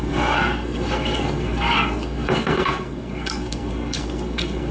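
Chopsticks clicking and scraping against a rice bowl and a pan, with a quick cluster of sharp clicks about two and a half seconds in, over a steady low hum.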